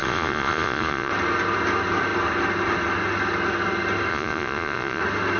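Pillar drill running a wire cup brush, with the cast-iron spokeshave body held against it, scrubbing off old paint and rust: a steady motor hum under a hissing whir. A couple of clicks come near the end and the sound then cuts off.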